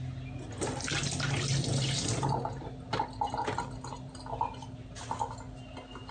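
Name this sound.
kitchen sink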